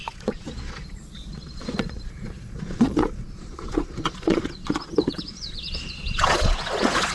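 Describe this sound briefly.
Someone wading through shallow creek water.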